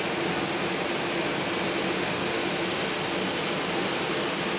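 Airbus A320's twin CFM56 jet engines at takeoff thrust as the airliner rolls down the runway: a steady, even rushing noise with a faint low hum underneath, holding level throughout.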